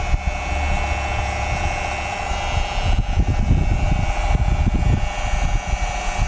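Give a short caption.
Cordless hair clipper with a 1.5 mm guard running steadily as it cuts short hair, giving a constant hum, under a louder rough, crackling low rumble.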